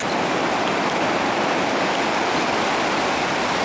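Steady wash of ocean surf on a sandy beach, with a few light clicks right at the start.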